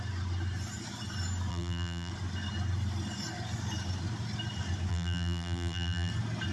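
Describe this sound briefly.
CSX freight train approaching behind GE ES44AH diesel-electric locomotives: a steady, pulsing low diesel rumble that grows louder as it nears.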